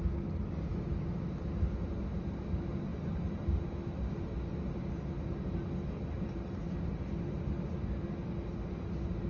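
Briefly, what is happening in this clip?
Airbus A319 cabin noise while the jet taxis after landing: a steady low rumble of engines and rolling wheels with a constant hum, heard inside the cabin.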